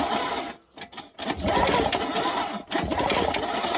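Old Suffolk Punch lawnmower engine being cranked over by hand to make it spark, in three bursts of turning with short breaks about a half and two and a half seconds in, stopping suddenly at the end.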